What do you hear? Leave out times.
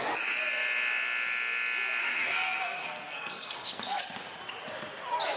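Basketball game in a gym: a ball bouncing on the hardwood and voices around the court.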